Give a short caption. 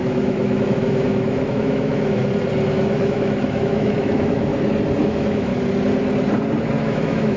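Kato HD512 crawler excavator's diesel engine running steadily under working load, heard from the operator's seat as the boom and bucket dig and lift wet mud, its note shifting a little as the hydraulics are worked.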